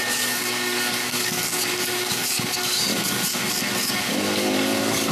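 Steel plastering trowels scraping and smoothing sand-and-cement mortar on a brick arch in short rasping strokes. A faint steady hum runs underneath, and a low steady droning tone comes in near the end.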